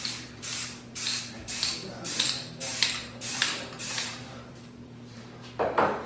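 Aerosol can of frosted-glass spray paint sprayed onto a door's glass pane in short hissing bursts, about eight of them at roughly two a second, stopping about three and a half seconds in. A single knock follows near the end.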